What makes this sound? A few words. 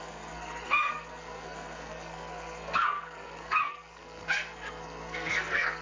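puppy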